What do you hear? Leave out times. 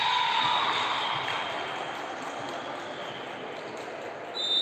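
Indoor volleyball in an echoing sports hall.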